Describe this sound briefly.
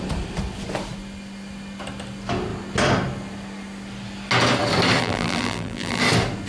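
Bompani gas cooker's oven door being opened and a metal baking pan handled on the oven rack.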